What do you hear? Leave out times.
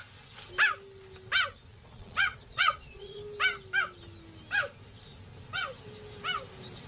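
Cheetah chirping.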